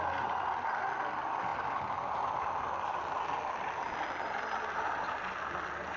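OO gauge model diesel locomotive running with its coaches on the layout's track, a steady running noise under the even background din of an exhibition hall.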